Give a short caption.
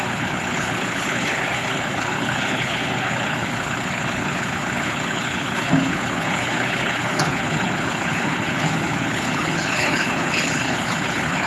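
Merlo Roto rotating telehandler running steadily under hydraulic load as its telescopic boom extends, the diesel engine and hydraulics making a constant drone.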